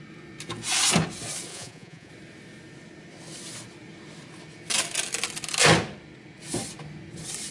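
Large plastic 3D print being handled and pulled loose from a 3D printer's build plate: several irregular bursts of scraping and knocking, the longest and loudest a little past the middle.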